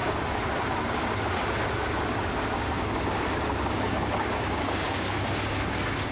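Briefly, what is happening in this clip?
Heavy diesel earthmoving machinery running under load.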